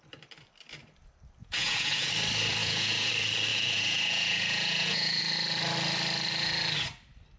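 Cordless drill spinning a water-cooled diamond hole saw that grinds into the aquarium's glass bottom. It starts abruptly about one and a half seconds in, runs steadily with a whine for about five seconds, shifts up in pitch partway through, then stops.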